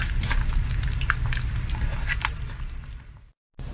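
Thick flour-and-egg batter being stirred by hand in a glass bowl: faint wet squelching with light irregular clicks of the utensil against the glass. The sound breaks off briefly near the end.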